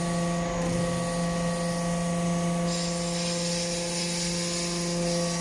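Hydraulic metal-chip briquetting press running: its hydraulic pump gives a steady hum with a ladder of overtones. A high hiss joins about halfway through, and the hum swells briefly just before a click near the end.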